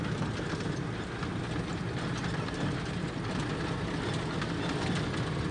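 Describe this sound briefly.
Steady engine and road noise heard from inside a moving vehicle, a low hum that holds even, with a few faint clicks and rattles.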